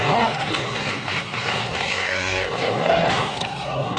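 Pickup truck engine running with a steady low drone under a loud rush of crowd noise, with people shouting near the start and again near the end.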